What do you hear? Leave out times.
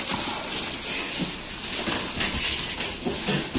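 Rustling, scraping and knocking of woven sacks being shifted and handled, irregular throughout.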